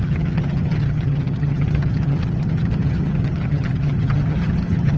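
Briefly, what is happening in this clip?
Steady rain, a dense pattering of drops, over a low rumble.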